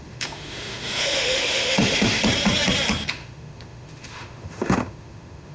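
Makita cordless impact driver running a screw into wooden wall boards: the motor whirs with a high whine, then breaks into a quick run of about eight sharp clacks as the hammer mechanism impacts while the screw seats, and stops. A single knock comes a second or so later.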